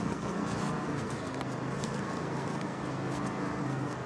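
Motor scooter engine running steadily under throttle while climbing a parking-garage ramp, a low hum over a steady rush of noise.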